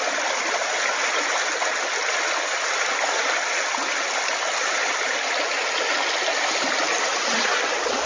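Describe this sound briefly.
Fast-flowing river water rushing and churning over rocks in a shallow riffle, a steady, even rush.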